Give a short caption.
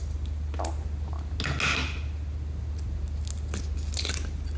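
Hands working a plastic lollipop-shaped toy slime container: scattered clicks and scrapes of hard plastic as the lid is worked open.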